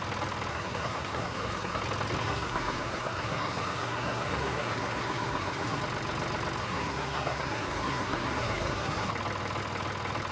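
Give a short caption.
Diesel tractor engine idling with a steady low chug.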